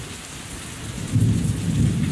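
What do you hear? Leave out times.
Steady rain falling off a house.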